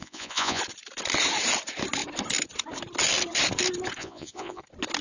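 Handling noise from a printer and its plastic and foam packing being moved on a table: irregular rustling, scraping and clicking, with denser crinkly rustles about half a second in and again past the middle.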